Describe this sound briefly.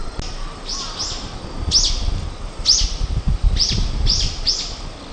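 A small bird calling.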